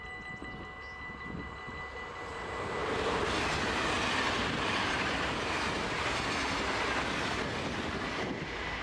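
Level-crossing warning bells ringing steadily. About two and a half seconds in, a double-deck electric passenger train comes through, and the rush of its wheels on the track rises to drown the bells. The train noise stays loud for several seconds, then eases near the end.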